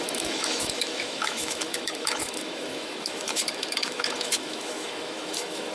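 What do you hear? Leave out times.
Ratchet wrench clicking as 13 mm bolts are loosened from the aluminium inverter cover of a 2013 Nissan Leaf drive unit.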